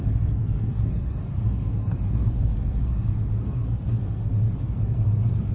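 Steady low rumble of a moving car, engine and tyre noise heard from inside the cabin.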